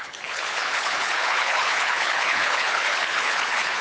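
Audience applause in a snooker arena: dense clapping that builds up over the first half second and then holds steady.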